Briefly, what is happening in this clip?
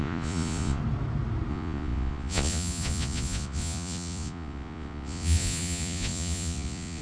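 Repeated bursts of hissing spray, about seven of them, each starting and stopping sharply, over a steady low hum.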